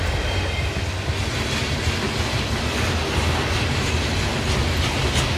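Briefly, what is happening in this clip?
Freight train rolling past.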